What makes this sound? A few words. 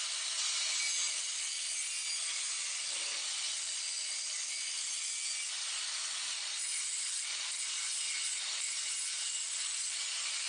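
angle grinder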